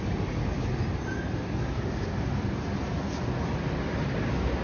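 Steady roadside traffic noise: a continuous low rumble of passing vehicles.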